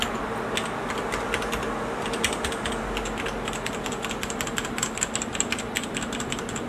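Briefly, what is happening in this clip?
Stock Cherry MX Board 3.0S mechanical keyboard with Cherry MX Red linear switches being typed on continuously at a brisk pace: a steady stream of key clacks, with no stabilizer rattle or hollow case resonance.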